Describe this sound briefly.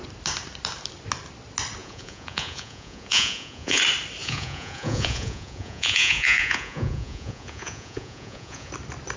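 Hands handling plastic containers and a soft toy over a glass dish.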